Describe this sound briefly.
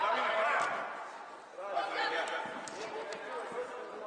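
Voices calling out across a large indoor hall during a futsal match.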